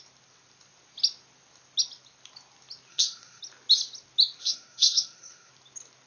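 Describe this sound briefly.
Newly hatched domestic chicks peeping: many short, high chirps, singly and in quick runs. There are two brief scuffling noises from handling, and a faint low hum throughout.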